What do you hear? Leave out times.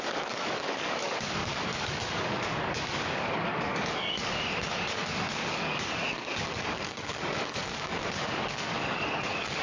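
Mascletà firecrackers going off in a dense, unbroken rattle of rapid bangs, loud and steady throughout.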